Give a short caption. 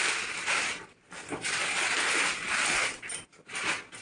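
Plastic shopping bag and the clear plastic wrapping of a folded garment rustling and crinkling as they are handled.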